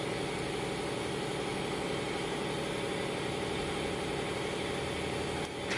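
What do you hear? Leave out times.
Okuma 2SP-150HM twin-spindle CNC turning center running, a steady dense machine whir with several held motor tones.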